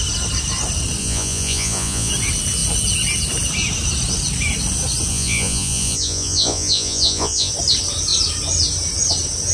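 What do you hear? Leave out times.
Countryside ambience: insects drone steadily on one high note over a low rumble.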